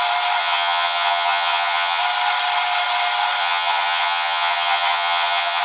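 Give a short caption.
Power sanding drum running steadily with a constant whine and hiss, as a small metal knife fitting is held against its abrasive sleeve.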